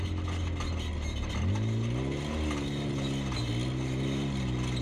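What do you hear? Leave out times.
Off-road vehicle's engine running under way on a dirt trail, its pitch climbing and dropping several times as the throttle and speed change.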